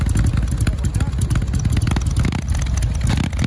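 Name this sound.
motorcycle engine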